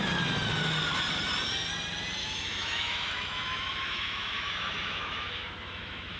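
Ford SuperVan 4 electric van accelerating hard, its electric motors giving a high whine in several pitches that slowly climbs over tyre and road noise. The sound drops away at about six seconds as the van pulls off.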